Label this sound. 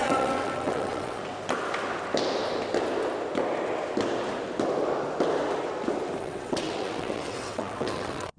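footsteps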